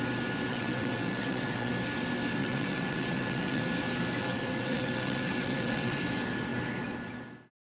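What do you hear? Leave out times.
Electric car polisher with a foam pad running steadily on black car paint, polishing with a finer compound to take out pad marks: a constant high motor whine over a low hum.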